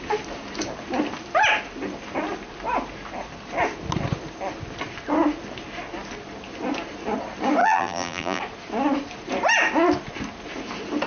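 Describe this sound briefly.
Week-old Flat-coated Retriever puppies squeaking and whimpering as they nurse: short, high cries at irregular intervals.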